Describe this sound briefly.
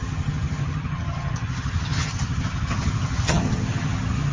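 Steady motor drone of a powered sprayer running, with the hiss of liquid misting from a spray gun onto a fan housing.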